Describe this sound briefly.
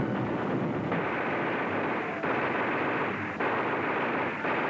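Artillery bombardment: heavy guns firing and shells exploding over a continuous rumble.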